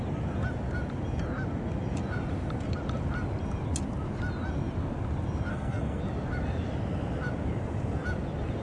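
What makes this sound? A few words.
river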